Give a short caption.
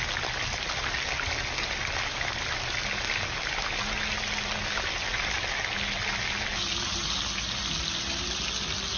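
Sliced steak and garlic cloves sizzling in their juices in a hot pan: a steady frying hiss with many small crackles and pops.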